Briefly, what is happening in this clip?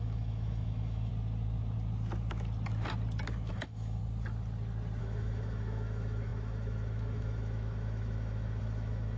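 Mini excavator's engine running steadily under hydraulic load as a screw-cone log splitter drives into a large beech log.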